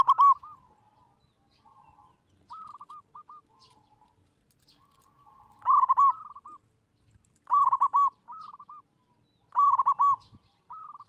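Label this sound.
zebra dove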